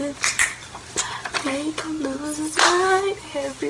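A young woman's voice making drawn-out, wordless sung notes, cut by a few sharp clicks: a pair about half a second in and a loud one a little under three seconds in.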